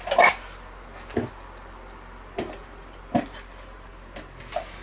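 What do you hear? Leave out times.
Plastic housing and parts of a kitchen scale being handled and fitted together by gloved hands: scattered clicks and knocks of hard plastic.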